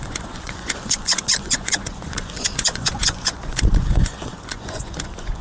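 Horses walking and trotting on wet pasture, hooves thudding on the soft ground, with bursts of quick light metallic rattling from a hay cart being pulled along. A low thump comes about three and a half seconds in.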